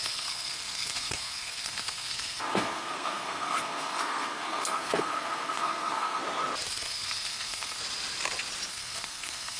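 Tape being pulled off the roll and wrapped around a bundle of spliced wiring: a quiet crackling rustle with a few light clicks.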